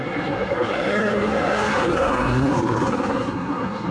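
A super late model stock car's V8 racing engine at speed on a qualifying lap. It grows louder to a peak about one and a half seconds in as the car passes, its note bending downward as it goes by, then fades somewhat.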